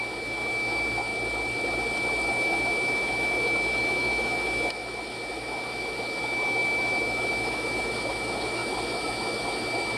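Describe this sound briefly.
Aquarium pump running steadily with a rush of moving water, over a low hum and a constant high-pitched whine.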